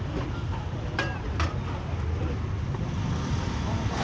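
Busy street-food stall ambience: a steady rumble of traffic with two sharp metal clinks of cooking utensils a little over a second in, the first ringing briefly.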